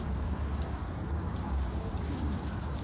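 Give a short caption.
Water from a small stone fountain's jet splashing into its basin, a steady patter like rain, over a low rumble.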